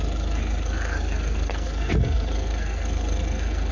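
A steady low engine hum, idling, with a single loud thump about two seconds in.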